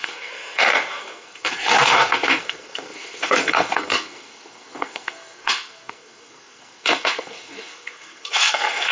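Scattered plastic clicks and knocks from handling a blender's plastic jar and lid, the motor switched off, coming in a few short clusters with quiet gaps between.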